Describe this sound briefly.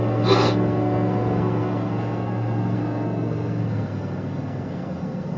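Boat engine running steadily offshore.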